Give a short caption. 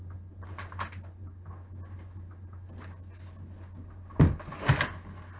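A cardboard box wrapped in crumpled brown paper being handled on a table: paper crinkling and rustling.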